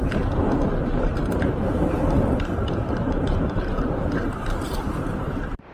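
Wind buffeting the microphone and road noise while riding, with a few faint scattered ticks; the noise cuts off abruptly shortly before the end.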